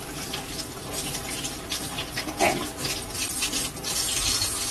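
Kitchen faucet running into the sink while potatoes are rubbed clean under the stream by hand: a faint, steady splashing that grows a little louder about four seconds in.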